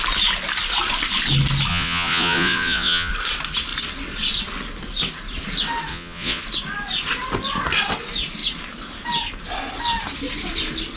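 Birds chirping: many short, high calls overlapping one another.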